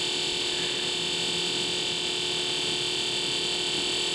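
Steady background hiss with faint, high, unchanging tones and no distinct events.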